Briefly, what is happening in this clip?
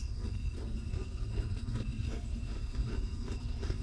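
Newborn puppies suckling at their mother.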